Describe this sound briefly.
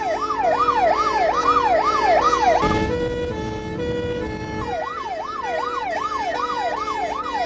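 Emergency vehicle sirens.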